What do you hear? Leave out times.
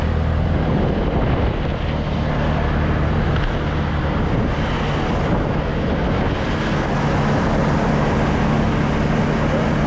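ATV engine running steadily as the machine is ridden, with wind buffeting the microphone.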